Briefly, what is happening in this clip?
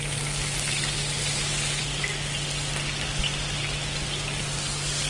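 Marinated beef slices sizzling in ghee on a tawa as more slices are laid on to shallow-fry.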